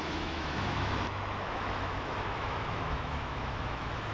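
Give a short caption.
Supercar engines in street traffic, cut from car to car: a Lamborghini Murciélago's V12 revving.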